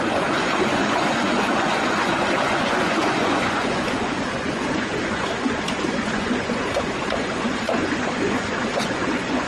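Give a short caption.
A large knife chopping into fresh green bamboo.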